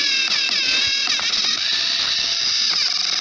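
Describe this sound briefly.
Motors and plastic gears of battery-powered Thomas & Friends toy engines whining as two engines push against each other. The pitch wavers up and down, and there are light clicks.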